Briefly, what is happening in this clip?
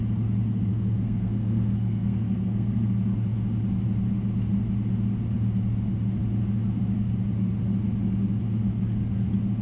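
Cabin noise of a Boeing 777-300ER: its GE90-115B engines and the airflow making a steady low drone.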